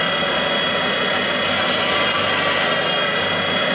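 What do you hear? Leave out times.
Thor valve grinding machine's electric motor and wheel running at full speed just after switch-on.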